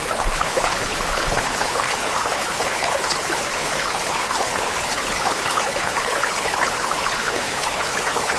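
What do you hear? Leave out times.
Steady rush of flowing creek water.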